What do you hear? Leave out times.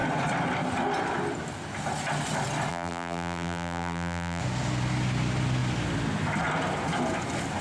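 Link-Belt excavator's diesel engine running under load as its grapple bucket crushes and pulls down concrete-block walls.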